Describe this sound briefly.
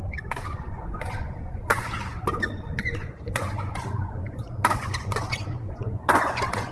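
Badminton being played: irregular sharp racket strikes on the shuttlecock and squeaks of shoes on the court floor, over a steady low hum.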